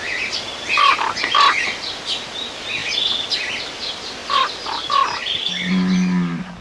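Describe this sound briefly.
Mixed wild birdsong and calls.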